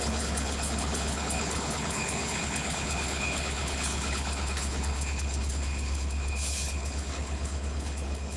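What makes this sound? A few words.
freight train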